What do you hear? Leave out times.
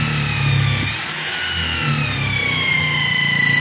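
Corded electric drill boring a hole through a wooden plank.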